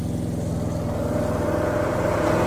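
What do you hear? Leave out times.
Polaris RZR 570 side-by-side engines running as the machines drive past on gravel.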